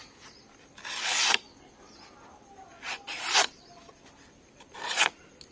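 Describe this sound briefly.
A dagger blade slicing through a hand-held sheet of paper.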